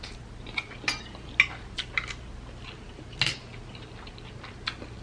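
Close-miked eating: chewing noodles, with a run of short clicks of a metal fork on a plate. The loudest click comes about three and a half seconds in, as the fork is put down on the plate.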